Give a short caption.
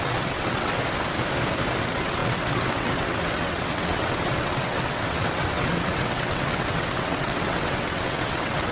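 Steady rain falling, with faint ticks of individual drops.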